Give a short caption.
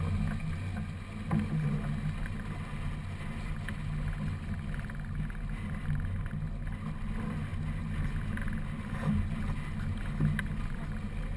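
A sailing keelboat under way in small waves: a steady rush of water along the hull with wind buffeting the microphone.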